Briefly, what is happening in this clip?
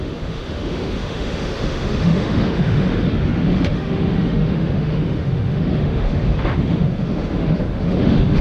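Wind rushing over the microphone of an iPhone on a moving bicycle.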